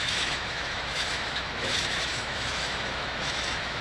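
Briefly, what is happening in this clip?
Freight train's gondola cars rolling past on steel rails: a steady rolling rumble and hiss of wheels on track.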